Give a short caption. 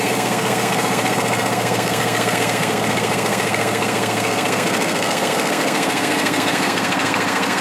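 Small single-cylinder gas engine driving a tow-behind leaf vacuum's impeller.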